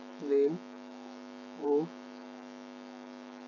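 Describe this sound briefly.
Steady electrical mains hum, a buzz of many even tones, on the recording.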